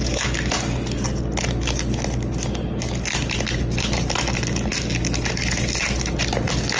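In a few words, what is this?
foil wrapper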